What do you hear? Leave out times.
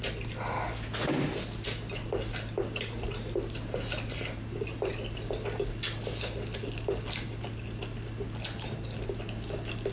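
A person biting and chewing braised pork in chili sauce.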